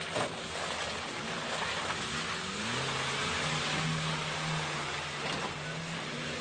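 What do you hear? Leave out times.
Suzuki Samurai engine revving hard under load as the 4x4 ploughs through deep mud.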